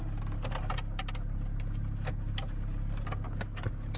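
Plastic centre-console trim around the gear selector being pressed and snapped back into place: a quick series of sharp clicks and snaps. Underneath, the steady idle hum of the BMW 335is's twin-turbo straight-six.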